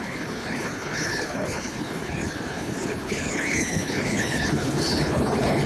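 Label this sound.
waterfowl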